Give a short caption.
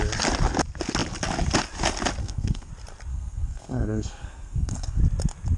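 Rummaging through a soft fabric tackle bag.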